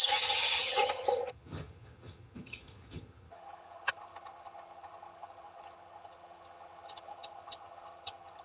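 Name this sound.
electric drill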